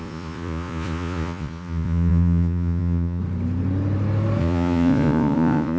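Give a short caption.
Lamborghini Huracán's V10 engine accelerating past.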